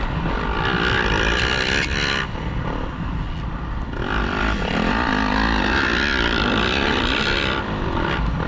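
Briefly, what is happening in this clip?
Motocross bike engine heard up close from the rider's own bike, revving up and down hard through the gears while it is ridden around a dirt track, with a few sharp ticks along the way.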